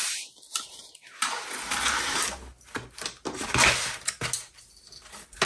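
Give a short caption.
Packaging being opened and handled by hand: stop-start tearing, rustling and rubbing of paper and cardboard, with a few sharp taps or clicks.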